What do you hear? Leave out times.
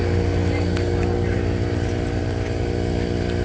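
A steady engine hum: an engine running at an even, unchanging speed, with a few faint ticks over it.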